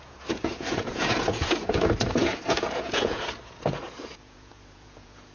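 Cardboard box being opened by hand: flaps and sides rustling and scraping in a run of rough crackles and knocks that stops about four seconds in.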